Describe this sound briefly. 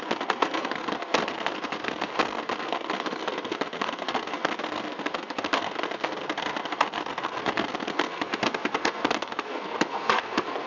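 Fireworks finale: a continuous barrage of shells bursting over the hiss and crackle of ground fountains.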